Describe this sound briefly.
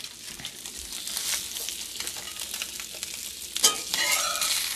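Meatloaf sizzling in a frying pan on the stove, a steady high hiss.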